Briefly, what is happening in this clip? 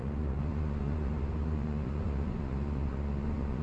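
Steady cabin noise of an Airbus A319 in the climb, heard from a window seat over the wing: a deep rumble of jet engines and airflow with a constant low hum running through it.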